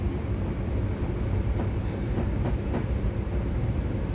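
Steady low hum and rumble of background machinery, with a few light clicks of a long knife against a plastic cutting board about two to three seconds in as a sayori is filleted.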